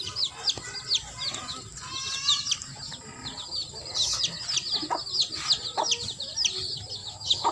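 Chicks peeping without pause, many short high calls a second, with a native mother hen clucking low now and then.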